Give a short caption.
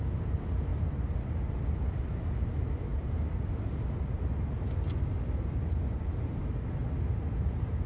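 Steady low road and engine rumble heard inside a moving car.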